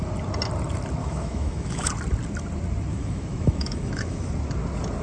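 Water sloshing and gurgling against a small fishing boat's hull, with a low steady rumble, and a single sharp knock on the boat about three and a half seconds in.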